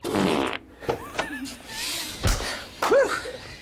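A woman breaking wind, a single buzzy fart lasting about half a second, just after she sits down on a car seat. A sharp thump follows about two and a half seconds in, with brief voices.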